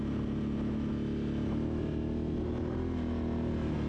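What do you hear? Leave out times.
Can-Am Outlander 850 XT ATV's Rotax V-twin engine running.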